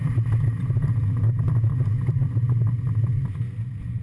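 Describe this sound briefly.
Mazda Miata's stock 1.6-litre four-cylinder engine pulling hard as the car accelerates.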